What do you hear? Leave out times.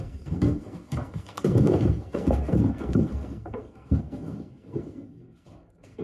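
A springer spaniel puppy knocking, scraping and rustling a small cardboard tissue box around on a rug, with dull thunks. Four short high whistle-like tones cut through, each held briefly and ending in a quick upward slide.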